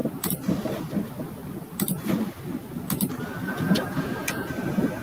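Four faint clicks of a computer mouse over near silence, the first three each a quick press-and-release pair. A faint steady high tone comes in about halfway through.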